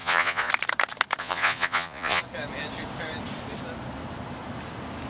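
A small crowd clapping, the applause dying out about two and a half seconds in. A steady low background rumble with faint voices remains.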